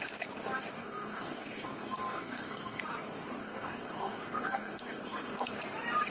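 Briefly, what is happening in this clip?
Steady, high-pitched drone of an insect chorus.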